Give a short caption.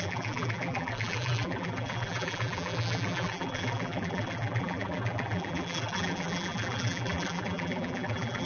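A slow, belt-driven homemade wire-wheel grinder, built from an upside-down piston with a shaft, running with a steady hum while a forged steel piece is held against the spinning wire brush, scratching the forge scale off.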